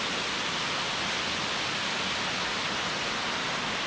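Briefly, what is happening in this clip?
Small waterfall pouring over rocks into a stream.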